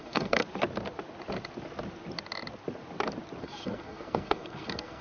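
Irregular mechanical clicking and knocking, several sharp ticks a second with uneven gaps.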